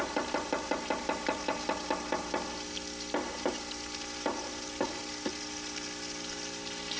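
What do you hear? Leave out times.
Kitchen knife chopping vegetables on a wooden cutting board.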